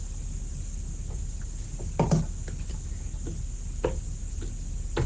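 Finger presses on the rubber pad buttons of an Akai APC Mini MK2 MIDI controller. A quick double click comes about two seconds in and a softer single click about four seconds in, over faint room tone.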